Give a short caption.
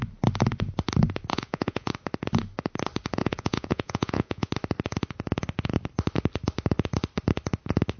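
Long fingernails tapping and scratching quickly on a phone case held right at the microphone: a dense patter of small clicks.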